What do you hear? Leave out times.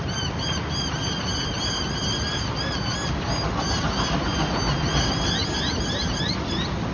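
Birds chirping and calling over a faint steady background hum.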